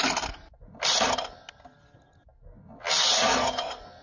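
Caldwell Claymore clay target thrower launching clay pigeons: three loud bursts, each about half a second long, at the start, about a second in and about three seconds in.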